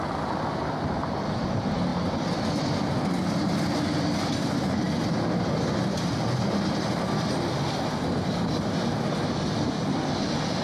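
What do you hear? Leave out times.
Vintage Lisbon Carris tram running along street rails.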